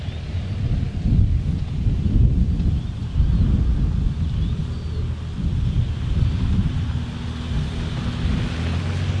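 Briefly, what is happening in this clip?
Several Mercedes-Benz G-Class (Wolf) military off-road vehicles driving past on a dirt track: a steady engine hum with a rougher rumble of engines and tyres that grows louder as they pass close.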